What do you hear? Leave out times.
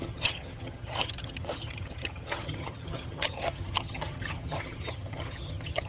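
Close-up chewing with many crisp crunches: a person eating grilled field rat with spicy pounded long-bean salad.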